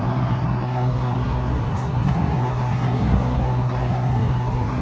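Scania V8 diesel truck engine idling steadily at a low, even pitch.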